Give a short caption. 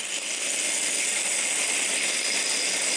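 Several Hexbug Bobble Bots, small vibration-driven toy robots, buzzing and rattling as they bounce across a hard floor.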